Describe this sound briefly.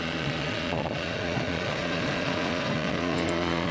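KTM 790 Adventure's parallel-twin engine under way, its pitch rising and falling several times with the throttle, over a steady rush of wind.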